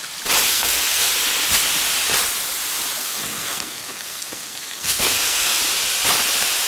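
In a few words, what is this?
paper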